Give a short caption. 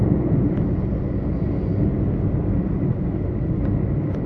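Steady road and engine noise heard from inside a moving car's cabin.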